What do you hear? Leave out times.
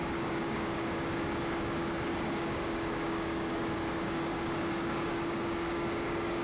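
BMW S1000RR inline-four engine running at a steady highway cruise.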